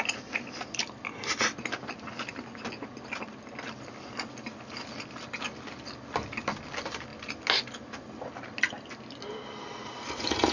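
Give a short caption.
Close-miked eating of raw salmon slices and onion.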